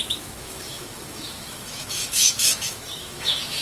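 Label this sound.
goldfinch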